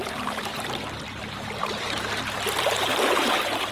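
Water trickling and churning around a small kids' boat moving through the water, steady and a little louder near the end, over a faint steady low hum.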